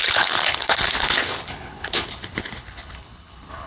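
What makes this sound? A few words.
booster pack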